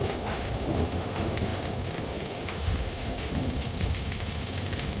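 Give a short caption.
Heavy rain pouring steadily during a thunderstorm.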